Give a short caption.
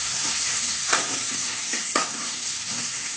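Sliced onions, green chilli and curry leaves sizzling in hot oil in a metal kadai, with a steady hiss, while a spatula stirs them.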